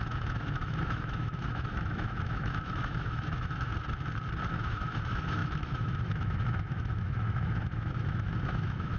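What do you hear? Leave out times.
Freefall wind rushing past a skydiver's camera: loud, steady air noise buffeting the microphone.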